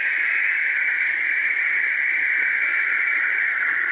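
Steady, unbroken drone of an insect chorus, sinking slightly in pitch over the seconds.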